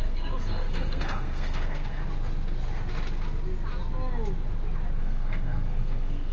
Yangpu District, Shanghai - Line 8 (Shanghai Metro)
from Siping Road station to Huangxing Road station, erhu, Binaural recording, Zoom H6+ Soundman OKM II
26 November, ~11:00